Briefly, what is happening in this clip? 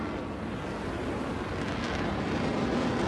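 Fighter jets flying an aerobatic display overhead: a loud, continuous jet-engine roar that swells and eases as they pass.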